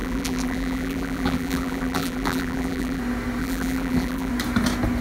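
Steady hum of a microwave oven running, with a few faint clicks and light knocks of things being handled on a kitchen counter.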